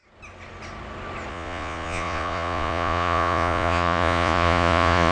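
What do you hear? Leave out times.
Class 66 diesel-electric locomotive hauling a freight train, its engine and wheels on the rails growing steadily louder as it approaches. Under a low rumble runs a high whine that slowly sinks in pitch.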